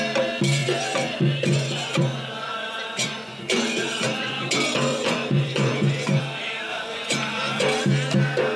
شارع الراشدين, Sudan - Dikhr in full swing @ tomb sheikh Hamad an-Neel
dhikr. recorded with Marantz cassette recorder and 2 senheizer microphones